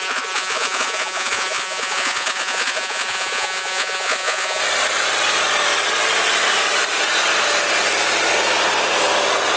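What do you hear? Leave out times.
Case IH 956 XL tractor's six-cylinder diesel engine running steadily under heavy load while pulling a plough through wet soil, heard as a harsh, hissy drone with little bass.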